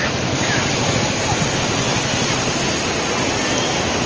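Steady rushing noise of sea waves and wind at the water's edge, even throughout.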